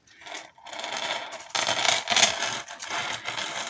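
Fine gold necklace chains jingling and clinking as they are handled, starting about half a second in.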